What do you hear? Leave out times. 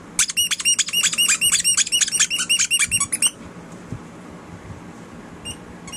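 Rubber squeaky dog toy squeezed over and over.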